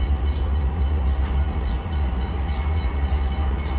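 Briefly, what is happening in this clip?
Diesel train rumbling steadily, with several high steady whining tones over it.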